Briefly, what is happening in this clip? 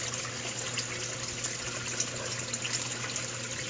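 Pond bubbler fountain running steadily: water bubbling up through the fountain head and splashing back onto the pond surface, with a low steady hum underneath.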